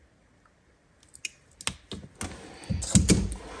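Short sharp clicks and small handling rustles from a wire-stripping tool closing on thin insulated wires and pulling the insulation off, starting about one and a half seconds in and growing busier near the end.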